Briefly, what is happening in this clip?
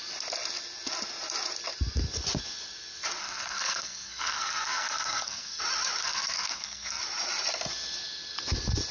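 A scale RC rock crawler's small electric motor and gearbox whir in short on-off bursts as it crawls, with clicks and scrapes from the tyres and chassis on rock and twigs.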